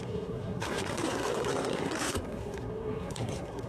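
Crunching, crackling rustle of peanuts in the shell, lasting about a second and a half, followed near the end by a single sharp click.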